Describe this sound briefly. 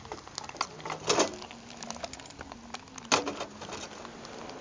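Macaroni and cheese sizzling and crackling in a hinged cast-iron pan over a gas camp stove.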